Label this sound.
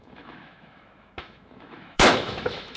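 rifle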